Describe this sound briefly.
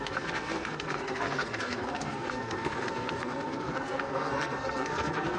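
Electric motor and geared drivetrain of a Traxxas TRX-4 scale RC crawler whining steadily at low speed, with its tyres crunching and clicking over loose shale and small rocks.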